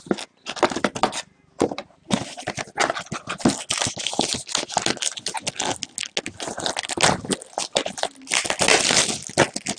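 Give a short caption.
Sealed trading-card boxes being handled and their wrapping crinkled and torn. The sound comes as irregular bursts of rustling, tearing and small knocks, with short pauses between them.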